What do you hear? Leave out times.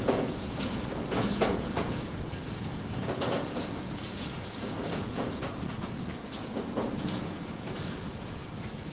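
Long rake of freight engineering wagons rolling past.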